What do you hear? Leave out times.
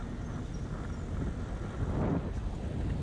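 Road traffic going past.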